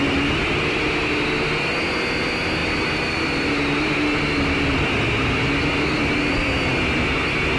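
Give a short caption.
RC quadcopter's electric motors and propellers whirring close to the microphone, their pitch wavering up and down as the throttle keeps correcting in flight, with wind noise underneath.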